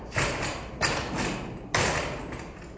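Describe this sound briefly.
Wing Tsun wooden dummy (mook yan jong) being worked: quick, irregular strings of sharp wooden knocks and thuds as forearms and hands strike its arms and trunk, with short pauses between sequences.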